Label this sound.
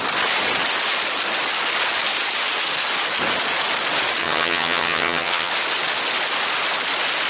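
wind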